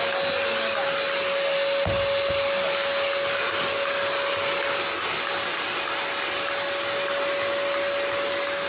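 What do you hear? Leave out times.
Euro Fine EF6239 1000-watt handheld vacuum cleaner running steadily with a constant whine, its upholstery brush drawing dust out of a sofa cushion's sponge.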